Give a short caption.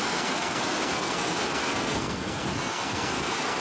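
Fast, muddy flash-flood water rushing and churning down a desert wadi: a steady, loud rush.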